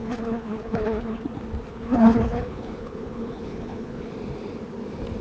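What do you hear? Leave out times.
Honey bees buzzing around an opened hive: a steady hum.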